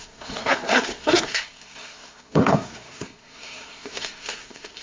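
A 3D-printer filament spool being pulled out of its cardboard box: rustling and scraping of cardboard and packaging, with one sharp knock about two and a half seconds in and a few light ticks near the end.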